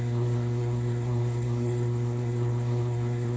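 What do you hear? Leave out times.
Steady electrical mains hum over faint hiss, unchanging, with no other sound.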